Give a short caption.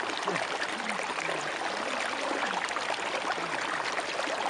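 Small meadow brook flowing steadily, water trickling and splashing over a small drop close by.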